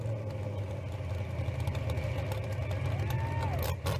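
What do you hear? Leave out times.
Modified pulling tractor's engine run up to full power as it launches and held there, strained and steady, while it drags the weight sled.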